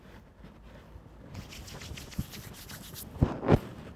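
Palms rubbing together to spread a few drops of hair oil: a soft rubbing hiss that begins about one and a half seconds in, with two louder strokes near the end.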